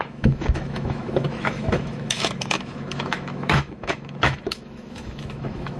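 Study things being gathered off a desk: irregular clacks and taps as a tablet, a smartphone and a stylus are picked up and set down on a spiral-bound notebook, over a low steady hum.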